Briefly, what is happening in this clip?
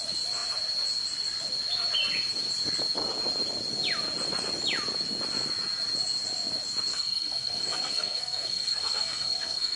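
Marsh ambience: a steady high-pitched whine throughout.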